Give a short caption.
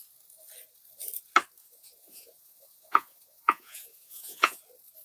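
Knife chopping on a cutting board.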